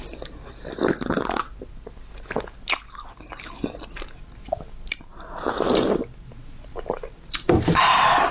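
Close-miked eating sounds from a lavalier mic: chewing and sharp mouth clicks, with a few short, breathy sips of buttermilk from a glass.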